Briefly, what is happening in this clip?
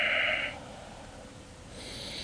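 A man breathing audibly while holding a deep stretch.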